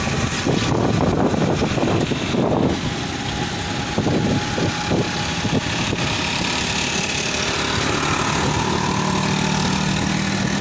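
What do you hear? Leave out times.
A motor vehicle's engine running steadily as it travels along a road, with road and wind noise around it.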